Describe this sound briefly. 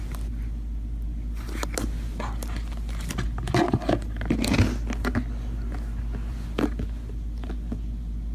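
Thick green slime being squeezed and kneaded by hand in a plastic tub: scattered sticky crackles and pops.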